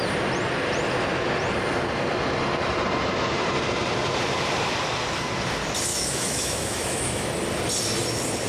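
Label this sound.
freight train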